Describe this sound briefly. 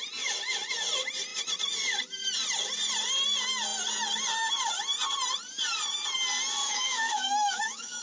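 Small handheld cut-off wheel whining as it cuts through a rusted sheet-steel car floor pan, its pitch wavering up and down as the wheel loads and frees up in the cut.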